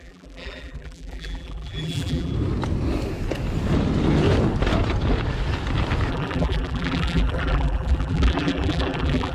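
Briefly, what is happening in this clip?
Mountain bike descending a dirt trail, heard from a chest-mounted action camera: steady rumble of the tyres and rattling of the bike, with wind buffeting the microphone.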